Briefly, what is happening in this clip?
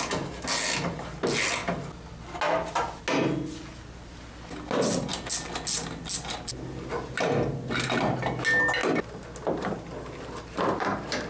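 Hand wrenches working on a Yanmar mini tractor engine as its stop solenoid is unbolted: irregular clicks, clinks and scraping of steel tools on metal, with ratchet-like clicking.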